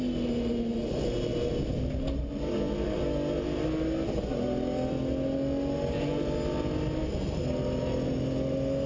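BMW M3 Compact rally car's engine, heard from inside the cabin, accelerating hard through the gears. The pitch climbs, drops at an upshift about two and a half, four and a half and seven and a half seconds in, then climbs again.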